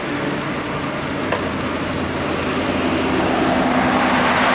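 Steady road noise of passing traffic, a continuous rush of tyres and engines, with two short clicks: one just after the start and one about one and a half seconds in.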